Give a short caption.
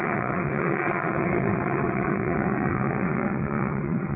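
Jet engines of a Dassault Falcon trijet business jet at climb power, a steady jet engine noise as the aircraft climbs away after takeoff.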